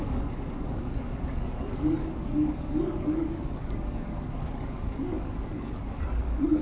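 A dove cooing: a run of short low coos in the middle, then two more spaced out towards the end. Small birds chirp briefly and high throughout, over a steady low background rumble.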